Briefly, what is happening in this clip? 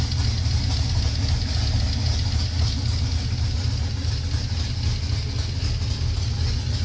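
1996 Camaro Z28's LT1 V8 idling steadily, warmed up to about 171°F coolant and not overheating, heard close to the engine bay.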